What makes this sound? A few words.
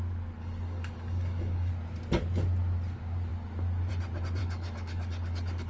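scratch-off ticket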